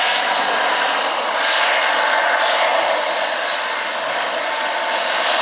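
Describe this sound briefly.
Jakadofsky Pro 6000 turbine and rotor of a giant radio-controlled Gazelle scale model helicopter in flight.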